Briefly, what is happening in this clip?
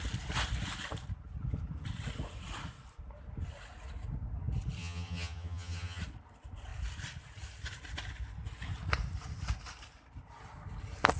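A plastic bag rustling and crinkling in irregular stretches as groundbait is handled, over a low steady rumble.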